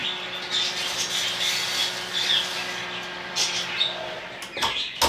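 Metal loaf pans scraping and squeaking as they slide onto a wire oven rack. About five seconds in, the oven door is swung shut with a few quick knocks.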